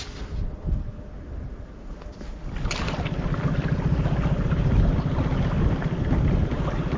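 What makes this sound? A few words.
outboard motor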